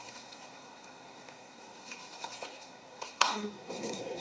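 Soft rustling and light taps of hands rubbing together in a hand-washing motion. A sharp click comes about three and a half seconds in, followed by a brief low voice.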